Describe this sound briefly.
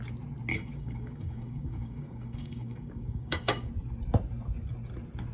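A steel knife and fork cutting chicken on a ceramic plate: small scrapes and clinks.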